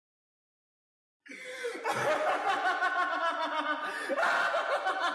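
Silence, then about a second in, several people start laughing together in quick, pulsing bursts.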